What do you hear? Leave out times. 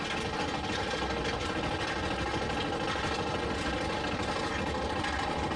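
Big Thunder Mountain Railroad mine-train coaster climbing a chain lift hill: a steady mechanical clatter and hum from the lift chain and the train running on the track.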